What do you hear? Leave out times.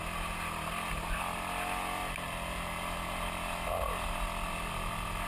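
Off-road motorcycle engine running steadily while riding a dirt trail.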